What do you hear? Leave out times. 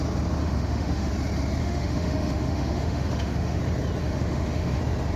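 Diesel locomotive engine idling as a steady low rumble, with a few faint clicks over it.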